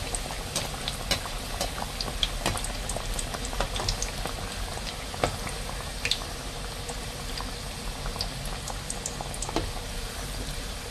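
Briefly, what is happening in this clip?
Spring rolls frying in hot oil: a steady sizzle with frequent sharp pops and crackles.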